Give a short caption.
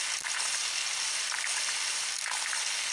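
Small electric percolator perking.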